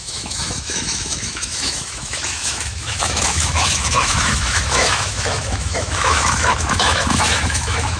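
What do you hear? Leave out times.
XL American bully puppies playing around an adult dog on grass.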